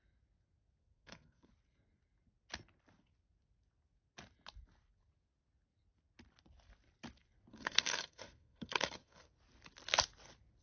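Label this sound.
slime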